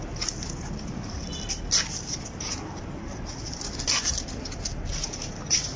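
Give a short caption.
Two dogs playing on paving: faint, scattered short scuffs and rustles from their paws and movement.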